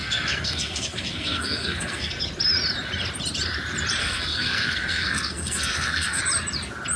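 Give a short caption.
Small songbirds chirping and calling faintly, many short chirps overlapping one another.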